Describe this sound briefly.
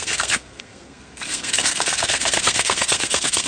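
P800 wet-and-dry abrasive paper, used dry, rubbed by hand around a Yamaha TDR250 front brake caliper piston. It goes in stretches of rapid strokes broken by about half a dozen short pauses.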